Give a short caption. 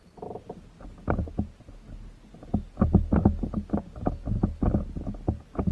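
Irregular knocks, taps and rubbing on a plastic fishing kayak's hull and fittings as the angler handles the rod and reels in a fish.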